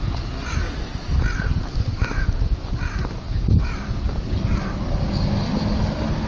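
A crow cawing: a series of about six short, harsh calls, evenly spaced, over a low steady background rumble.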